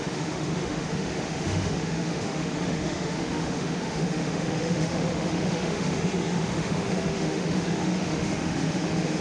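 Popcorn production line machinery running: a steady hum with a low drone, from the conveyor and processing machines at work.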